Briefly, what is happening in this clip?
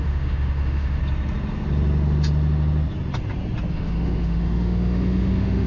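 Cummins ISX diesel engine of a 2008 Kenworth W900L tractor, heard from inside the cab while driving. It runs steadily, and its pitch changes in steps several times.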